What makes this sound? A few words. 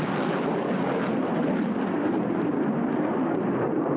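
jet aircraft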